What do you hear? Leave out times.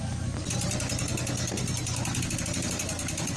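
Bicycle freewheel hub ticking rapidly and evenly as the bike coasts.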